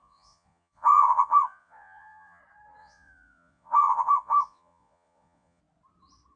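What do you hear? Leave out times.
Zebra dove (local perkutut) cooing.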